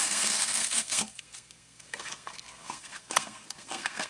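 Cardboard tear strip being ripped along the edge of a shipping box, one continuous tear that ends about a second in with a sharp snap. Then quiet rustles and light knocks of the cardboard lid being lifted open.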